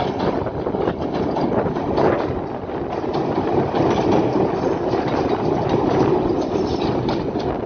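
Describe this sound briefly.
Island Line Class 483 electric train, converted 1938 London tube stock, running past on the pier track with its wheels clicking over the rail joints.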